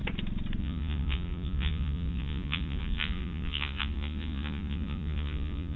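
Wood fire in a brick fire pit crackling: irregular sharp pops and snaps over a low steady rumble.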